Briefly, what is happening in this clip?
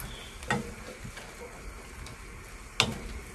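Wooden spatula stirring carrots and chicken in a wok over soft frying sizzle, with a few knocks of the spatula against the pan.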